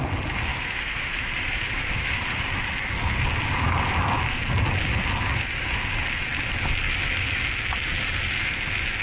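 Bicycle tyres rolling on coarse asphalt, a steady hiss, with wind rumbling on the microphone and a few bumps about three and a half to four and a half seconds in.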